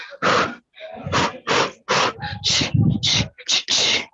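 Sharp, hissing exhales through the teeth, one with each punch, about two or three a second, from a boxer throwing fast shadow-boxing combinations.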